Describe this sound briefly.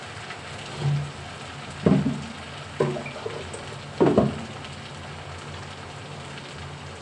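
Food frying with a steady sizzling hiss, with about a dozen sharp clinks and knocks of cooking utensils scattered through it.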